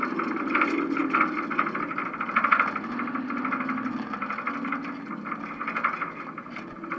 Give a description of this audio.
stormy day (force 7-8), contact mic on the side stay of a sailing boat, the city, the country & me: june 13, 2013